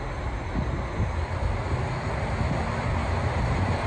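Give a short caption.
KiHa 261 series diesel multiple-unit train rolling past under power, its diesel engines giving a steady low rumble over wheel and running noise.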